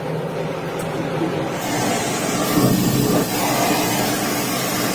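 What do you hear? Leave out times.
Workshop machine running with a steady hum while metal parts are worked, giving many short clicks and taps.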